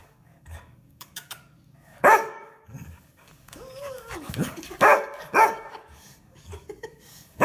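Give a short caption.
Dog barking.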